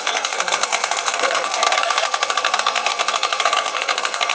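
Small petrol two-stroke engine of a radio-controlled model boat, fitted with a chrome tuned exhaust pipe, running steadily with a rapid, even popping.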